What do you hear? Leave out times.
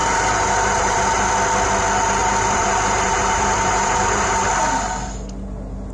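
Big Chinese metal lathe running steadily while repivoting a pocket-watch balance staff, a mechanical whine of several steady tones over a low hum.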